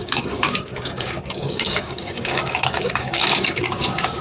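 Brown packing tape crackling in short, irregular clicks as it is pulled off the roll and wound around a battery pack of cylindrical cells, with a denser run of crackles about three and a half seconds in.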